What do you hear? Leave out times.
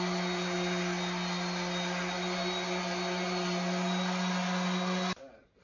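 Electric random orbital sander running steadily with a constant motor hum, its pad scuffing old paint on a wooden coffee table frame to rough it up so new paint will stick.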